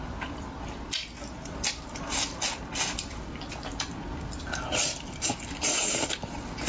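Wet eating sounds of a person sucking and chewing sauce-soaked braised fish off the bones: repeated lip smacks and clicks, with a longer sucking slurp about six seconds in.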